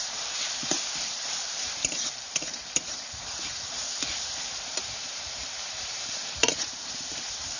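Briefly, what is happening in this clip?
Chopped onion and tomato sizzling in oil in a black iron kadai, with a steady hiss. A steel spatula stirs them, scraping and clinking against the pan at irregular moments.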